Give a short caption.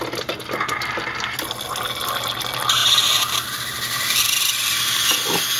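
Breville 800ESXL espresso machine's steam wand blowing steam into a glass of water: a few sputters as the steam knob opens.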